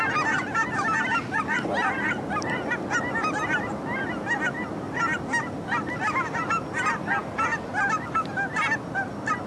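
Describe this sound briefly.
A large flock of geese honking, many calls overlapping in a continuous din.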